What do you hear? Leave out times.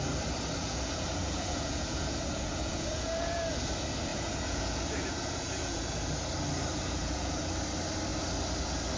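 Heavy off-road truck diesel engines running under sustained full load, pulling against each other on a tow line in deep mud, with black smoke pouring from the exhaust. A loud, steady drone.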